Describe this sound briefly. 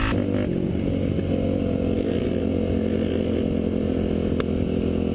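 Yamaha YFZ450 quad's single-cylinder four-stroke engine pulling hard in a drag race, with several upshifts that each drop its pitch.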